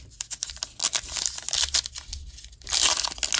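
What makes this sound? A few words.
foil wrapper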